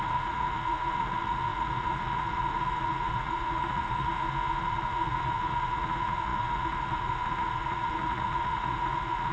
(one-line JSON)
{"title": "Malinowa, Sasino, Polska - water pump", "date": "2020-08-23 10:24:00", "description": "sound of a water pump installed in a well delivering water to a sprinkler system. (roland r-07)", "latitude": "54.76", "longitude": "17.74", "altitude": "23", "timezone": "Europe/Warsaw"}